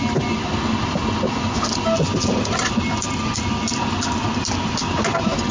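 Scissors snipping a paper straw into short pieces: a run of quick, sharp snips, with a couple of light knocks of tools set down on a wooden tabletop.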